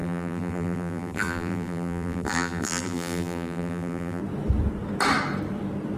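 Glass dropper pipette clinking against small containers while oil is transferred drop by drop: four sharp light clinks, the last and loudest near the end, with a soft dull thump just before it. A steady low hum runs underneath.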